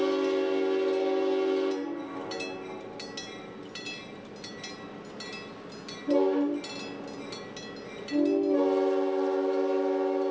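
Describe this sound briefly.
A train horn sounds a long blast, a short one and another long blast as the train approaches a grade crossing, over the steady ringing of the crossing bell.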